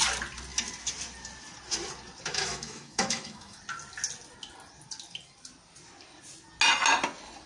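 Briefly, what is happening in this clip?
Dishes being washed by hand in a stainless steel basin of soapy water.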